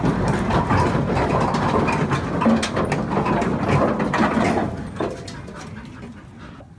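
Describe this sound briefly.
Sheep and a working dog moving about in a metal livestock crate, with hooves and bodies knocking and clattering against the floor and rails.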